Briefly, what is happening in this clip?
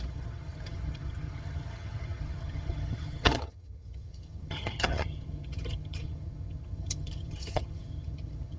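Steady low hum of a car idling, heard inside the cabin.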